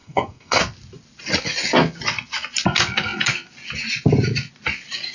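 Short, irregular scratchy scrapes and light taps of small tools worked over a laptop motherboard during cleaning.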